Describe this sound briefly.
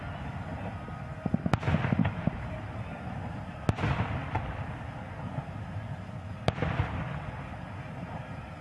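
Aerial firework shells bursting.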